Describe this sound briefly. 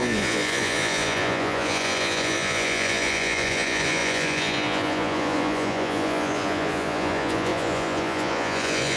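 Electric multi-rip circular saw machine (Perun MDS-170, twin 45 kW motors) sawing a squared cant into a beam and edged boards: a steady high-pitched whine of the blades in the cut, dipping briefly now and then, over a lower motor hum.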